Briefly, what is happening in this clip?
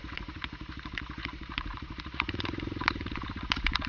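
Motorcycle engine running on the move, heard from a camera mounted on the handlebars, with frequent sharp clicks and rattles.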